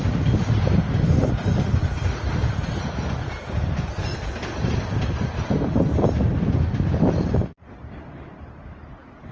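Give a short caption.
TTC subway train running past on open-air track, a loud steady rail noise.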